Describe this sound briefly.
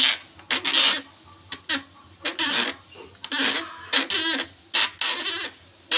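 A hand-cranked wooden roller cotton gin squeaking and rasping with each turn of the crank as raw cotton is fed between its rollers, in a quick, uneven rhythm of loud strokes.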